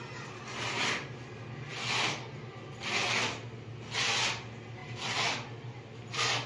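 Metal putty knife scraping wall putty across a rough cement wall, six rasping strokes about one a second, each about half a second long.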